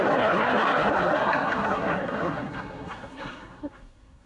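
Studio audience laughing, loudest at the start and fading away over about four seconds.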